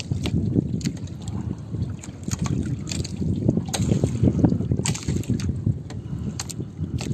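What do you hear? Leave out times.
Water slapping and splashing against the hull and outrigger float of a jukung outrigger canoe moving over choppy sea, with many short irregular slaps over a low rumble.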